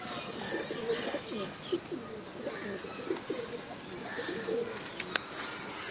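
Domestic pigeons cooing, faint, low, wavering coos overlapping one another and thinning out about five seconds in, followed by a few sharp clicks.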